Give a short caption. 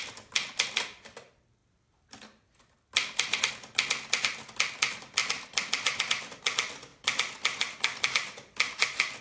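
Manual portable typewriter being typed on quickly.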